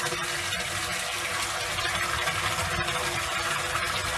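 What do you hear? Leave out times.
Water gushing from a hose pipe into a partly filled plastic sprayer tank, a steady pouring and splashing into the liquid, over a faint steady hum.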